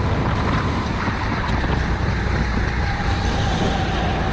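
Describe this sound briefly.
Go-kart engine heard from the driver's seat, running hard around the track. Its pitch dips as the driver lifts off for corners and climbs again on the throttle, several times.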